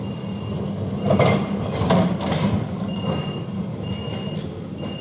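Melbourne tram No. 103 rolling slowly along the track with a low hum and a few loud clunks from the wheels and running gear. A short high beep repeats about once a second.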